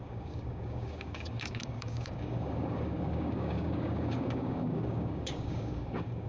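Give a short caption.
Lorry engine and cab noise heard from inside the cab at low speed: a steady low drone whose pitch and loudness rise and ease as the engine works along a winding road.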